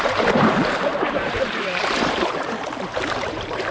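Shallow seawater sloshing and splashing right at a camera held at the surface, with gurgles and small splashes throughout, as a hooked tarpon is handled alongside.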